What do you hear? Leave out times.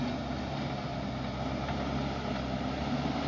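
Diesel engine of a JCB backhoe loader running steadily under load, growing louder as the machine drives closer.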